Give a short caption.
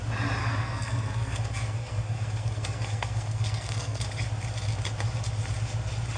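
Small scissors snipping paper gift wrap in a run of light, irregular snips, with the paper rustling as it is turned between cuts. A steady low hum sits underneath.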